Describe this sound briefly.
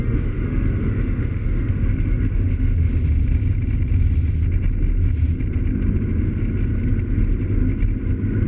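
Piaggio X9 Evo scooter's engine running steadily while riding at road speed, heard from an onboard camera, with a constant low rumble of wind and road noise and frequent short flutters of wind on the microphone.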